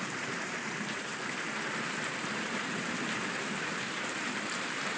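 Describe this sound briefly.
Heavy rain pouring down in a steady, even hiss as it falls on the ground and outdoor surfaces.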